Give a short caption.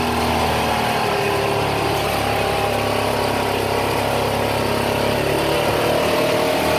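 Side-by-side UTV engine running under way, its pitch rising and falling several times as the throttle changes.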